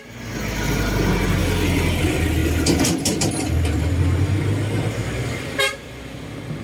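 A low-pitched horn held steadily for about five and a half seconds, starting and cutting off sharply.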